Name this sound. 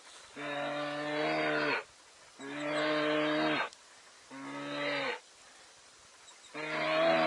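animal call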